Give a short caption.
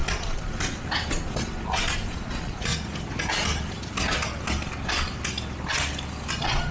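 Antique gas engines running.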